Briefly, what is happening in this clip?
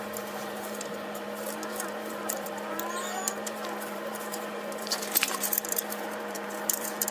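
Light clicks and taps of hand tools on the DD15 engine's valve train during a valve lash adjustment, over a steady hum.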